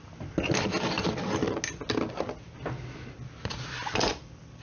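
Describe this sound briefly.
Handling noises from a Stihl 025 chainsaw's plastic housing and tools on a workbench.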